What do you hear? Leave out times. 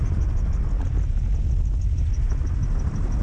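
Gyroplane engine and propeller running steadily in flight, with loud wind rushing over the open cockpit.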